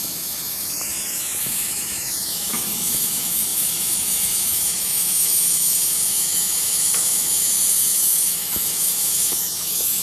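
Oxy-fuel cutting torch blowing a steady, even hiss as its flame and oxygen jet cut a bevel through steel plate.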